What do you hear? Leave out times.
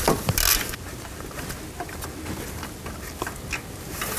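Hand ratchet with a T40 socket clicking in short runs as bolts are worked loose.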